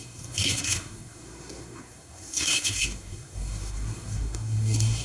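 Handling of small crystal beads and a plastic spool of fishing line on a tabletop: two brief clicking rattles, the second about two seconds after the first, then low bumping and rubbing of the handling.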